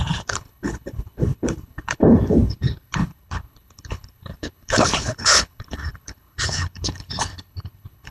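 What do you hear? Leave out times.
A small dog gnawing a bone: irregular crunches.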